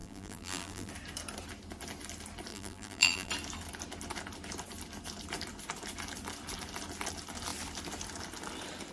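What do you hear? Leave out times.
Metal spoon stirring thick mushroom cream sauce in a frying pan.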